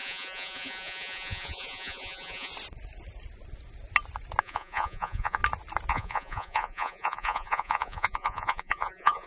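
Burger patties sizzling on a grill over a fire, a steady hiss that cuts off about two and a half seconds in. Then a wooden spoon stirring sauce in a ceramic bowl, rapid clicking and scraping several times a second.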